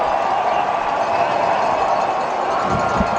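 Large stadium crowd cheering, a steady wash of many voices.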